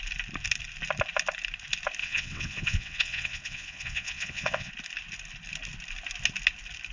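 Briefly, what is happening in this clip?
Underwater reef crackle heard through the submerged camera among kelp: a steady, dense crackling of countless small clicks.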